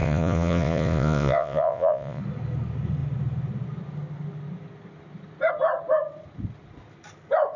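A vehicle passes on the road, loudest at the start and fading away within the first two seconds. A dog barks in quick runs of three short barks, about one and a half seconds in and again near six seconds, with one more bark near the end.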